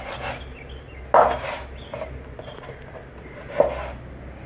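Kitchen knife cutting raw meat on a wooden cutting board, the blade knocking sharply on the board three times, loudest about one and a half seconds in.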